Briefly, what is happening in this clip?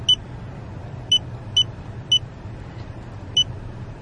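Handheld OS601 OBD-II scan tool beeping as its buttons are pressed to scroll through menus: six short high beeps at uneven intervals, over a low steady hum.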